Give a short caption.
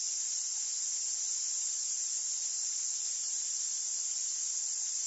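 Dense chorus of insects: a steady, high-pitched shrill that never lets up. A few faint bird chirps come through now and then.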